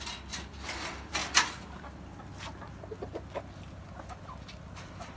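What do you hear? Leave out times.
Domestic hens clucking in a coop, short calls coming one after another throughout.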